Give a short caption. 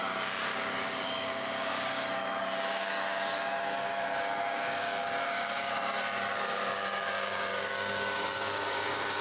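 Paramotor engine and propeller running in flight overhead, a steady drone whose pitch drifts slowly down and back up as the aircraft moves.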